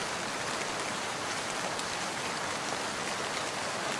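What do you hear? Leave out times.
Steady rain falling, an even, dense hiss of many fine drops that keeps the same level throughout.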